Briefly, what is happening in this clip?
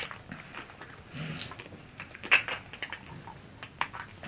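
Crinkling and rustling of a plastic candy bag as candy is handled into plastic Easter eggs. It comes in bursts.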